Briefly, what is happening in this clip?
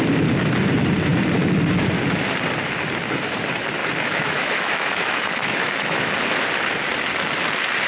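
Heavy thunderstorm rain pouring steadily.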